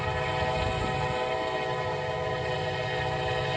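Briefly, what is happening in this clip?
Norfolk Southern freight locomotive's air horn sounding a series of blasts.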